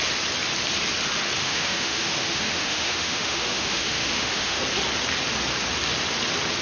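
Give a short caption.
Steady, even hiss of falling water, with faint distant voices underneath.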